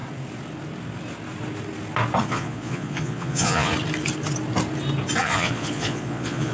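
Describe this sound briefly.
A steel spatula stirs and scrapes chunks of mutton in thick gravy in a pot, with a few sharp clinks against the pot.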